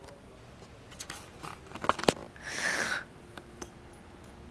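Handling noise from a handheld camera held close: scattered small clicks and rustles, a sharp click a little past two seconds in, then a short hiss about half a second long. A faint steady hum comes in near the end.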